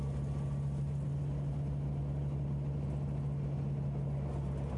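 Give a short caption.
Scania DC09 9.0-litre five-cylinder diesel of a Scania Omnicity single-deck bus, heard from inside the passenger saloon, running continuously.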